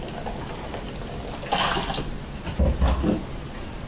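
Soy sauce poured from a bottle into a plastic mixing bowl of oil, a faint liquid trickle and splash, with a dull knock near three seconds in.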